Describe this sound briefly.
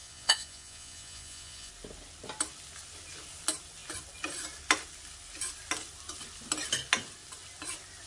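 Chopped onion sizzling in oil in a frying pan while a metal spoon stirs and scrapes it, clinking against the pan again and again.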